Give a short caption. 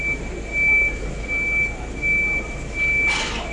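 Vehicle reversing alarm beeping.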